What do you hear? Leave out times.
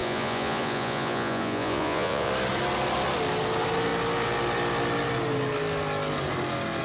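Engines of two lifted mud trucks straining at high revs in a tug-of-war pull.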